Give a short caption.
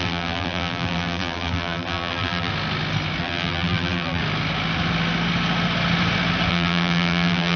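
Tractor engine running under load while its rear rotavator churns the soil, a steady mechanical drone.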